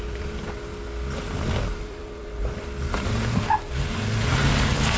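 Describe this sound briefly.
Jeep engine running at a low rumble while crawling over rock.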